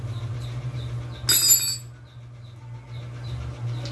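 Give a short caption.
Motorcycle front fork inner tube being worked up and down in its outer leg.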